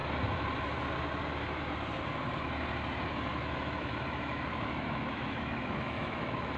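Diesel engine of a J.J. Richards rubbish truck running steadily as the truck moves off slowly.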